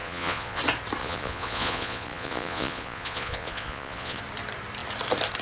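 Plastic wrapping crinkling and tearing as a small packaged item is opened by hand: an irregular scatter of small clicks and rustles.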